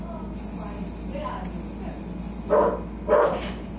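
A dog barking twice, two short barks about two-thirds of a second apart near the end.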